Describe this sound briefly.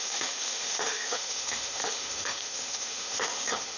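Chopped onions sizzling in hot oil in a kadhai, with many sharp scrapes and taps as a spatula stirs them against the pan.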